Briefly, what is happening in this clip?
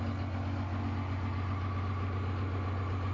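Ford Super Duty pickup's turbo-diesel engine idling steadily.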